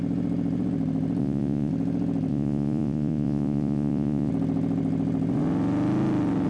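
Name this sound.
motorcycle exhaust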